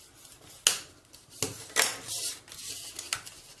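Origami paper being handled and creased by hand: soft rustling with a few sharp crackles of the folded paper, the first about a second in.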